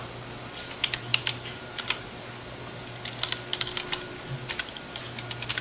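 Computer keyboard typing: scattered keystrokes in short, irregular bursts over a steady low hum.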